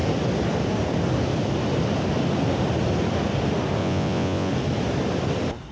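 Water from a dam's bell-mouth (morning glory) spillway gushing out of the outlet and falling between stone walls. It makes a steady, loud rush that cuts off suddenly near the end.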